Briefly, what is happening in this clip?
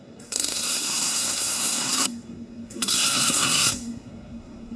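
Wire-feed (MIG) welder crackling as it lays welds on a steel exhaust pipe, fitting an oxygen-sensor bung.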